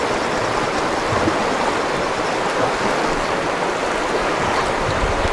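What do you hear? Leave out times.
River current rushing steadily.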